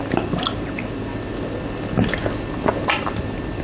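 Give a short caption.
Close-miked eating of cocoyam fufu and soup by hand: soft, wet chewing and lip smacks with scattered sharp mouth clicks.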